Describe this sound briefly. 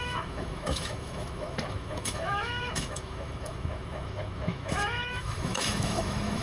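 A hand hoe chopping into dry soil.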